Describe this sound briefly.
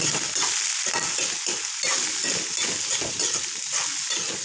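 Chopped cabbage, potato and green beans sizzling in oil in a metal kadai while a metal spatula stirs them, clicking and scraping against the pan.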